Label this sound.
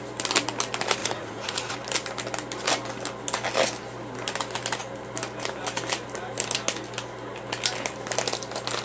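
plastic bag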